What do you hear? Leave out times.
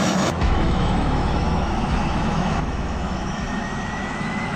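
Turbofan jet engine running.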